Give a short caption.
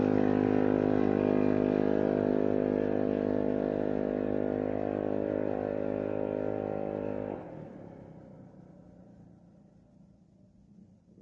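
Go-kart with a hopped-up small single-cylinder pushrod engine passing by at full throttle, around 6,700 rpm at about 60 mph.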